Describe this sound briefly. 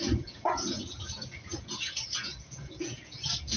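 Dishes being hand-washed in a stainless-steel sink.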